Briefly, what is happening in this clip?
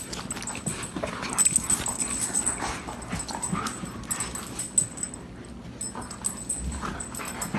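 German Shepherds playing together, giving short irregular whines, yips and growls, with scuffling between them.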